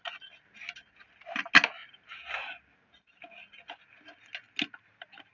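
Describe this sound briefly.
Irregular small clicks and taps of metal and plastic as push-on pin connectors and wires are handled and worked off the terminals inside an electric kettle's base.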